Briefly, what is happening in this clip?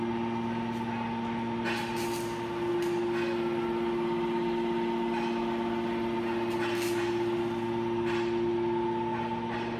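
The hydraulic power unit of a 200-ton automatic scrap metal baler, its electric motor and pump running with a steady hum on several fixed pitches.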